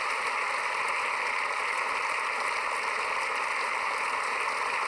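Large outdoor crowd applauding, a steady even clapping that holds at one level through the pause in the speech.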